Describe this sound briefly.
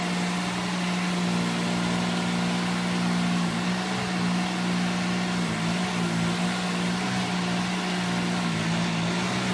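Dingo mini tractor's engine running at a steady working pitch as it drives a rotavator through the floor litter, a constant hum that does not change.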